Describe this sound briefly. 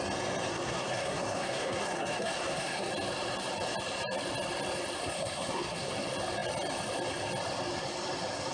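MAP gas torch burning with a steady, loud hiss as its flame heats a rusted rotor locking screw so the metal expands and lets go of the seized screw.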